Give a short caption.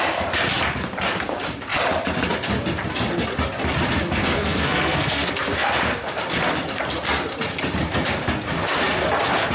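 Table football game in play: a dense, continuous clatter of the ball being knocked by the figures and the rods banging and rattling against the table, over the busy din of a hall with other tables in play.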